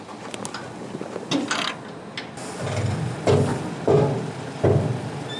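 A hook-lift truck's arm hooking a black steel heat-storage container. Three heavy metal clanks come in the second half over a steady mechanical running noise, after lighter clicks and knocks from a duct fitting being fastened.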